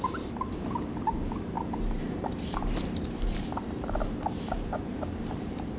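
Guinea pig giving soft, short squeaks, single chirps scattered irregularly, while a hand stroking its back makes a faint rustle in the fur.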